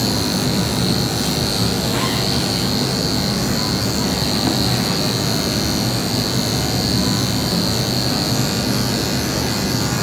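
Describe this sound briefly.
Corded electric dog-grooming clipper running steadily with a high whine as it shaves through a dog's long, matted coat.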